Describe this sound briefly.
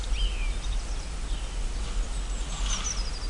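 Small songbirds calling: a few short chirps and whistles, some rising and some falling.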